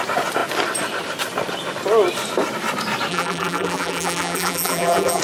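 A Vizsla panting steadily with its tongue out, winded from running.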